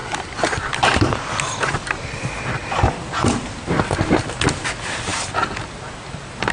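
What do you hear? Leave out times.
Handling noise at a cricket keeper while a loose cricket is caught and put back in: irregular clicks, knocks and rustling.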